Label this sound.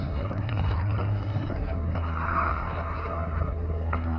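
wind noise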